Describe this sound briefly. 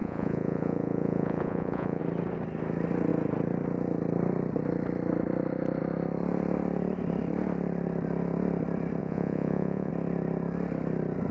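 Off-road motorcycle engine running as it is ridden, its pitch rising and falling with the throttle.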